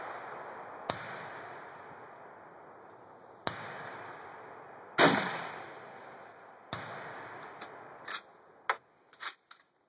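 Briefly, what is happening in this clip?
Mosin-Nagant bolt-action rifle (7.62x54R) firing.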